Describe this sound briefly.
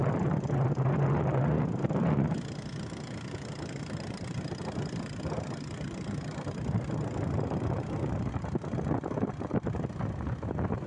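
Motorcycle engine running steadily under way, its low hum mixed with wind rushing on the microphone.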